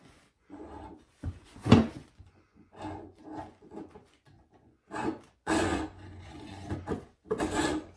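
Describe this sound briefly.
Hacksaw cutting a small brass piece held in a bench vise.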